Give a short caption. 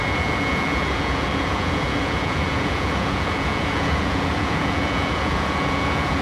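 Meitetsu 3150 series electric train running at speed, heard from inside the car: a steady rumble of wheels and running gear with a faint even whine.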